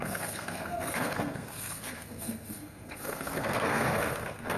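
Rustling swish of a large cloth sheet being lifted and shaken, rising to a loud rush about four seconds in, over faint low background sounds.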